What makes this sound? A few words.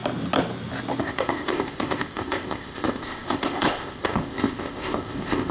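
screwdriver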